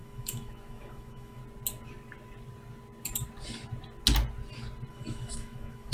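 Computer keyboard keystrokes and clicks, sparse and irregular, with two louder thumps about four and five and a half seconds in.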